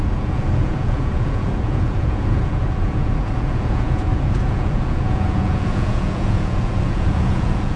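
DAF XF truck's diesel engine running with road noise as the truck drives along: a steady low rumble. A short two-note tone sounds near the end.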